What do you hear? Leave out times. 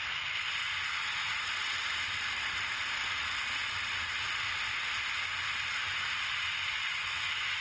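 Loud, steady rush of wind over a GoPro's microphone in skydiving freefall: a constant hiss with uneven low rumbling buffets underneath.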